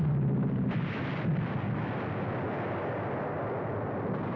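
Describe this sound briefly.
Continuous anti-aircraft gunfire and explosions in a dense roar.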